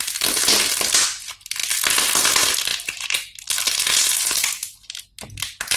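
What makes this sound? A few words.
clay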